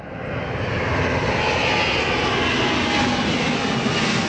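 Jet airliner engines running: a steady, loud rushing noise with a faint high whine, fading in quickly at the start.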